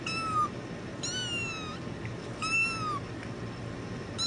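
Young kitten meowing: four short, high-pitched meows, each under a second and falling in pitch at its end, the last one starting near the end.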